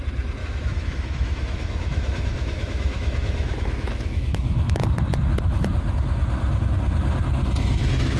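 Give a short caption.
Twin ALCo WDG-3A diesel locomotives with their 16-cylinder ALCo 251 engines working hard under a heavy coal load: a deep, steady engine rumble that grows slowly louder as they approach.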